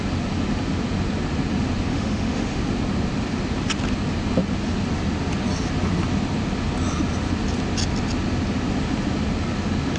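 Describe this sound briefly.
Cabin noise of a moving GO Transit commuter train: a steady low rumble of the wheels running on the rails, with scattered small clicks and rattles.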